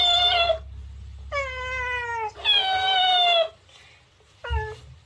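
A cat meowing and a toy dancing cactus playing each meow back higher-pitched and louder: two meow-and-echo pairs, then one short falling meow near the end.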